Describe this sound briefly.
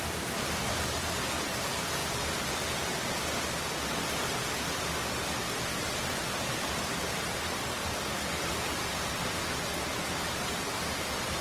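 Steady rush of fast water pouring through a hydropower intake's steel trash rack, churning around the lowered tines of the automatic rake cleaner.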